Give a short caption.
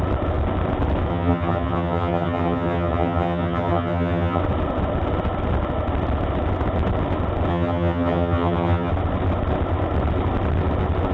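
Inverted Rotax 582 two-stroke twin driving a wooden three-blade propeller, running steadily in flight as heard from inside the cockpit. The engine and prop make a loud, unbroken drone that is heaviest in the low end.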